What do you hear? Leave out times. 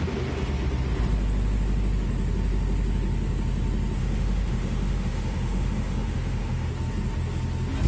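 LS3 V8 of a 1962 Corvette restomod idling, with quick throttle blips in which the engine revs up sharply and falls back.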